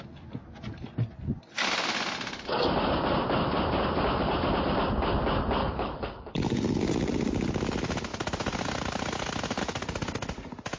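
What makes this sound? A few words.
machine gun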